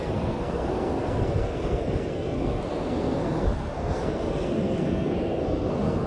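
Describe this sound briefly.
Steady low rush of water pouring through a dam's open spillway gates, with wind buffeting the microphone.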